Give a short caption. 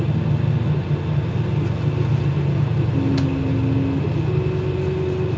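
Creality Ender 3D printer running as it lays down a first layer: stepper motors humming in short tones that shift in pitch as the print head changes direction, over the steady whir of its cooling fans.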